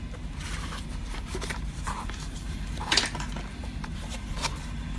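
A cardboard toy box with a plastic window being handled and turned over in the hands: faint rustles and light taps, and one short, sharper scrape about three seconds in, over a steady low hum.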